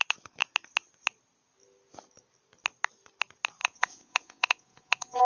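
Rapid clicks of a phone's on-screen keyboard as a message is typed, several per second with a short pause in the middle. Near the end a loud steady buzzing tone sets in and holds for over a second, as a new chat message arrives.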